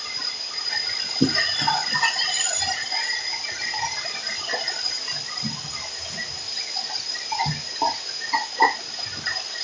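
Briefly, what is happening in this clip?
Beef rib meat sizzling on a hot iron griddle, a steady hiss with spitting, crackling pops.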